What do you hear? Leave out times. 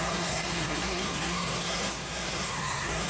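Small engine of a John Deere garden tractor running steadily as the tractor drives with a front-end loader.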